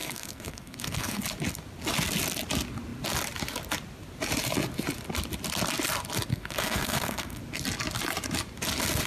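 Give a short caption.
Clear plastic shrink-wrap being torn and peeled off a cardboard retail box, crinkling and crackling in irregular bursts.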